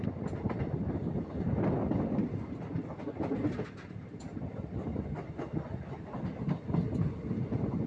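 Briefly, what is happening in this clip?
Passenger train coaches running along the track, heard from an open door or window: a steady rumble of wheels on rail with a few sharp clicks as the wheels pass rail joints.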